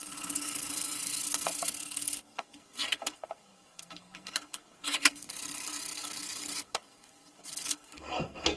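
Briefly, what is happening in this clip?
A small piece of wood being worked by hand with an abrasive.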